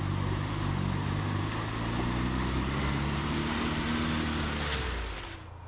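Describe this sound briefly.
Land Rover Freelander's engine revving hard as it churns through deep mud, its pitch rising and falling again and again over a steady rush of splashing mud and tyre noise.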